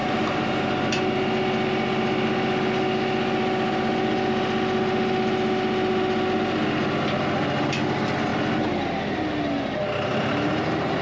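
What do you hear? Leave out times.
Tractor engine running steadily while pulling a land plane, with gravel and dirt crunching under the blade and the scarifier shanks, and a few sharp clicks of stones.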